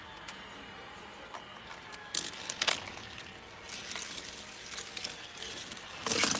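Hot Wheels Super Ultimate Garage playset running: a diecast toy car carried up the spiral lift and rolling down the plastic track, with a few sharp plastic clatters, the loudest near the end.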